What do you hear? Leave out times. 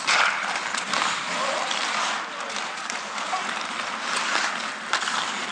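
Ice hockey skate blades scraping and carving on the ice during play, with sticks and puck clattering and players' voices calling out now and then.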